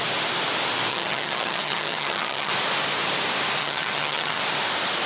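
Steady, even hiss of outdoor background noise picked up by a live field microphone, with no separate events in it.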